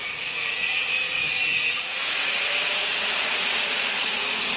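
Angle grinder cutting through thin metal tubing: a steady, loud, hissing grind with a faint motor whine underneath, changing in tone about two seconds in.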